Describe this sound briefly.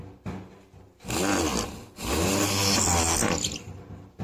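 Homemade drill built from a 775 DC motor drilling into a wooden plank. It runs at a steady hum, with three louder bursts as the bit bores into the wood, its pitch wavering under the load.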